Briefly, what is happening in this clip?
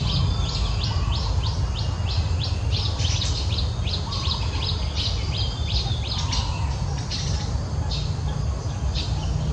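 Outdoor ambience of birds chirping.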